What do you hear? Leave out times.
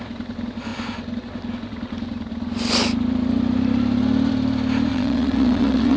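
Yamaha trail bike's engine running at low speed along a grass track.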